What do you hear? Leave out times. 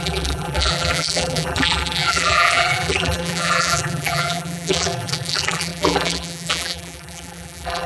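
Wet kitten meowing over and over in high, rising-and-falling cries while being washed in a basin of water, with water splashing and dripping between the calls.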